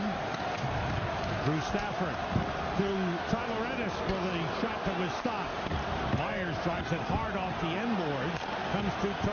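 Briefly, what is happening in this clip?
Hockey arena crowd noise, a steady mass of many voices, with scattered knocks and clacks from sticks, puck and boards during live play on the ice.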